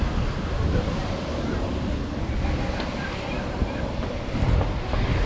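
Wind rushing and buffeting the microphone, a steady noisy rumble that swells and dips.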